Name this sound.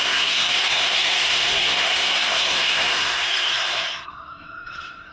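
chainsaw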